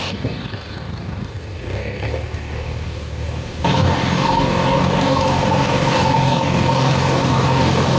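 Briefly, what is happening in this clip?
JCB 3DX backhoe loader's diesel engine running steadily as the machine drives and works its front loader bucket.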